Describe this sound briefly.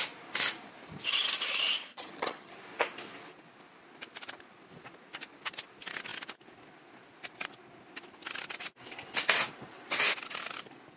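Electric arc welding crackling in short, irregular bursts, as tack welds are laid on a square-tube buggy frame.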